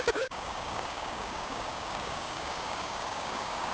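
A steady rushing noise like running water, with a short laugh in the first half second.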